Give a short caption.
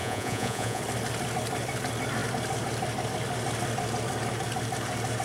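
Steady machine hum, a low drone with a constant higher whine over it, holding level and pitch throughout.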